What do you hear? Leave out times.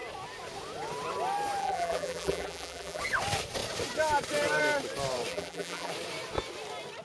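Children's voices calling out and squealing, high-pitched and without clear words.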